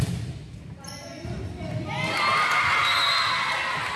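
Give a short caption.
Volleyball match in a reverberant school gym: spectators and players calling out.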